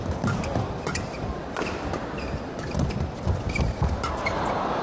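Badminton rackets striking the shuttlecock in a fast doubles rally: a quick series of sharp cracks, irregularly spaced about half a second to a second apart, over the hum of an indoor arena.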